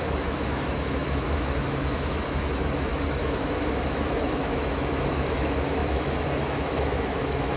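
Metro train running, heard from inside the carriage: a steady rumble and rush of wheels on the track, with a faint high steady whine over it.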